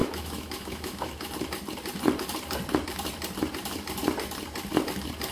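Sewing machine doing free-motion machine embroidery on a towel: a steady low motor hum with slow, uneven clicks of the needle stitching, roughly one or two a second.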